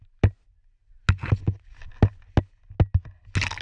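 A series of about a dozen sharp, irregularly spaced clicks and knocks, with a brief rustle of brushed foliage near the end.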